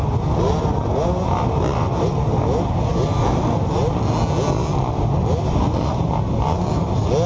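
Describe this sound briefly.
A large field of off-road dirt bikes running together, many engines idling and revving at once.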